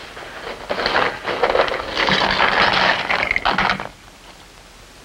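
Rustling and crackling of a small cloth pouch being handled and opened on a desk for about three seconds, with a few sharp clicks near the end as its jewelry comes out.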